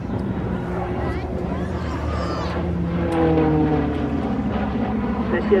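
Short Tucano T1's Garrett turboprop engine droning steadily as the aircraft flies by, with its pitch sinking about three seconds in as it passes.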